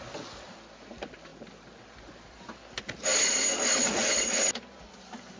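A sailboat's sheet winch ratcheting in one fast, even buzz lasting about a second and a half as a sheet is hauled in by hand, over the hiss of wind and water.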